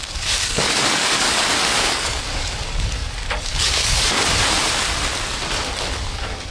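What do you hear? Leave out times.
Armfuls of dry leaves thrown onto a leaf-covered tarp, rustling and pattering down like rain, loudest in three big throws.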